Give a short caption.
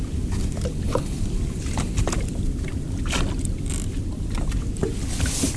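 Steady low rumble of a bass boat sitting on choppy open water, with scattered light knocks.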